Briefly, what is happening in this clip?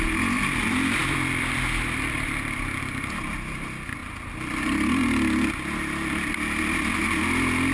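Sport quad's engine revving up and down as it is ridden hard.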